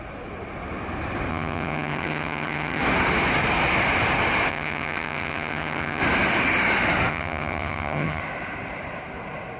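Hankyu electric train passing through a station without stopping: the rumble and rail noise swell as it nears, stay loud for about five seconds with a steady hiss as the cars go by close, then die away.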